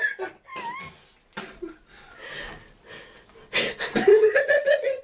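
Domestic cat meowing in several cries, a short wavering one about half a second in and the loudest, longer ones near the end.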